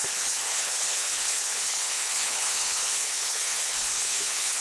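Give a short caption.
Waterfall pouring down a rock face onto boulders, heard from the foot of the falls: a steady rushing hiss of falling water.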